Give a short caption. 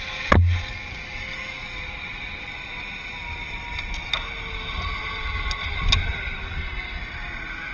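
Zip-line trolley pulleys rolling along a steel cable with a steady whir.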